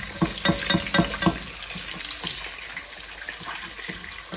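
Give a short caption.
Eggs frying in hot oil in a pan.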